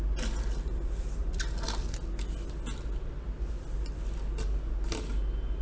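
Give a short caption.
Light clicks and scrapes from a small die-cast metal toy truck being handled and rolled on a tabletop, over a steady low hum.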